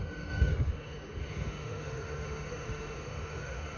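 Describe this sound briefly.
Steady electrical buzz and hum from the powered-up ground power unit and start equipment, with the J34 turbojet not yet turning.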